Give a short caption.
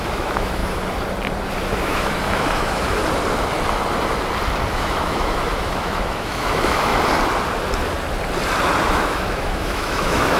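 Gulf surf washing onto a sandy beach.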